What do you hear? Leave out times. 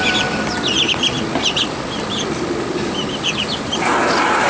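Bantam chicks peeping in quick runs of short high cheeps, with a broody hen clucking among them.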